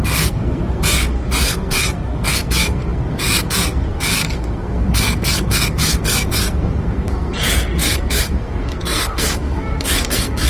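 Aerosol spray-paint can being sprayed in many short hissing bursts, about two a second with brief pauses between runs.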